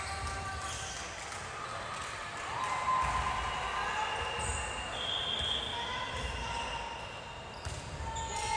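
Volleyball gym during a match: players' voices calling across the court, with dull thumps of a ball and feet on the hardwood floor echoing in the large hall. The voices get louder in the last few seconds.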